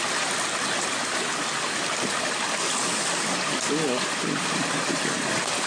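Water running steadily through a concrete river-intake channel and tank. Faint voices come in briefly partway through.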